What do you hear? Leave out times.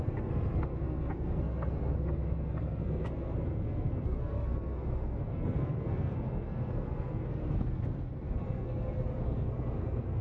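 Semi truck running down the road, heard inside the cab: a steady low engine drone under loud road noise.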